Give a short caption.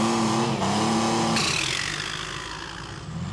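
John Deere light limited super stock pulling tractor's turbocharged diesel engine running at full throttle under load of the sled.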